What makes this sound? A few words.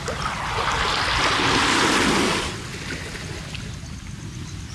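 ocean waves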